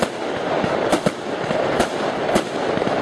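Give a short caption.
Fireworks display: a dense, unbroken barrage of bangs and crackling firecrackers.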